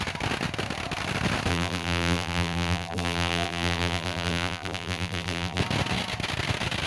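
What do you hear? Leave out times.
Ground fireworks crackling and popping without a break as they spray showers of sparks, loud and dense, with voices under them.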